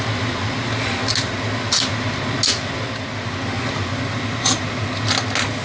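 A handheld lighter struck about six times at uneven intervals, sharp clicks over the steady low hum of a portable monoblock air conditioner running on its second fan stage.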